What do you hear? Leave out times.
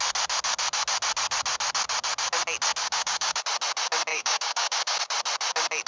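Spirit box sweeping through radio stations.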